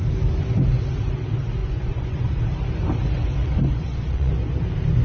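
Steady low rumble inside a car's cabin as it drives along a flooded road, with three short dull knocks about a half, two and a half and three and a half seconds in.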